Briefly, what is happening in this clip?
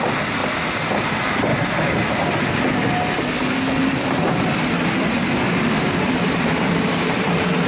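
TGOJ M3t 71 steam turbine locomotive working hard under a heavy train: a steady loud rush of steam hiss with scattered knocks from the train, and no chuffing beat.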